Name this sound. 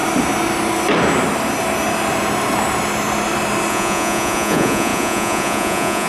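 plate bending roll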